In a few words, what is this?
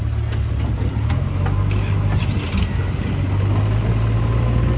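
backhoe loader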